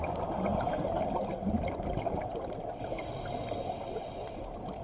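Muffled underwater noise heard through a camera's waterproof housing: a steady dull rushing with faint scattered clicks.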